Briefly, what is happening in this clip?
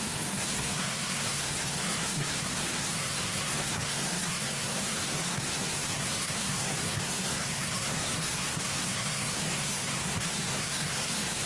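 Steady hiss of the aircraft's radio and intercom audio feed, with a low steady hum underneath and a few faint ticks.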